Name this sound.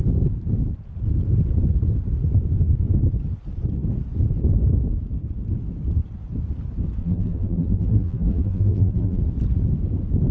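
wind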